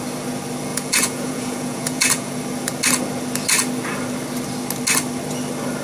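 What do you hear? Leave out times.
Small tactile push-buttons on a Maix II Dock board clicking as they are pressed to step through its menu, about eight sharp clicks at uneven intervals.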